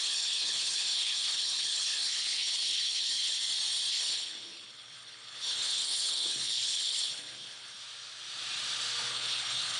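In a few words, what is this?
hiss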